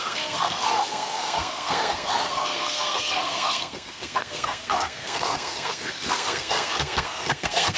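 Vacuum cleaner running, sucking air with a steady hiss and a thin whine, while its nozzle is worked over a car's interior trim and carpet with scattered clicks and knocks, busiest through the middle.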